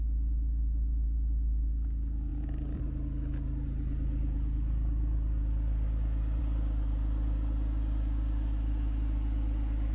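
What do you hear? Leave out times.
Porsche 911 997 Carrera 4S's 3.8-litre flat-six idling steadily shortly after a cold start.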